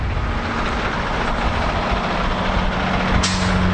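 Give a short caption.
Heavy diesel dump truck engine running steadily.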